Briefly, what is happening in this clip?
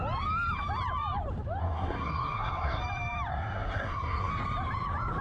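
Several voices yelling and screaming at once, with long held cries and rising-and-falling shouts overlapping, over a steady low rumble.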